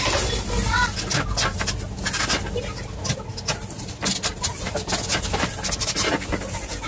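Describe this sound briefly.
Bench handling noises: wooden pieces knocking and rubbing together and a steel C-clamp being fitted over the glued-up chisel rack, as irregular clicks, knocks and rustles.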